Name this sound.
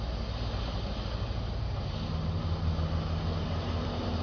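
outboard motor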